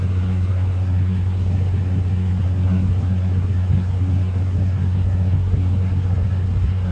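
Steady low drone inside a JNR 12-series passenger coach rolling slowly along. It is an even, unbroken hum with no clicks or changes.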